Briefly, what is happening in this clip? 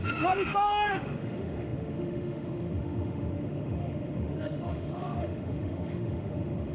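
Air blower of an inflatable airbag lander running steadily with a constant hum.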